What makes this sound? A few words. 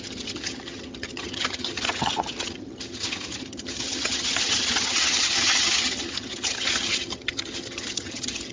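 plastic packets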